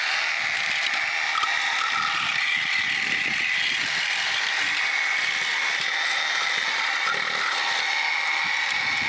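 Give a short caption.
Corded reciprocating saw fitted with a scraper blade, running steadily as it chatters against a boat's outdrive and scrapes barnacles off.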